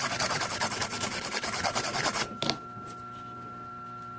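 A hand nail file rasps back and forth in quick, short, regular strokes over a gel nail, thinning down the gel coat. The filing stops about two and a half seconds in, leaving only a faint steady hum.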